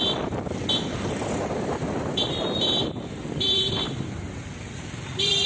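Wind rushing over the microphone and motorcycle running, from riding pillion through town traffic, with about six short horn toots, the last one longer, near the end.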